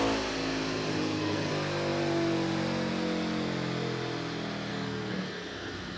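Supercharged 6.2-litre LT4 V8 on a chassis dyno coming off a full-throttle pull. The flat-out roar cuts off about half a second in, then the engine note and the spinning drivetrain wind down in a slowly falling pitch over several seconds.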